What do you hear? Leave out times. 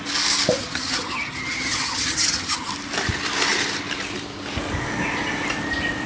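Chickens clucking now and then, over a steady low hum.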